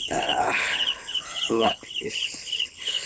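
High chirps from a small animal come in quick clusters of two to four, repeating steadily several times a second, over a steady thin high whine, while a man talks.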